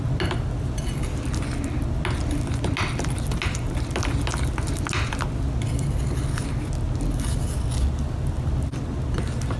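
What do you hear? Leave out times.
A metal spoon stirring icing sugar and liquid into a lemon glaze in a glass bowl.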